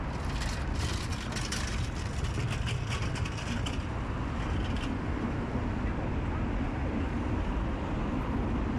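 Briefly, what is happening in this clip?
Busy city street ambience.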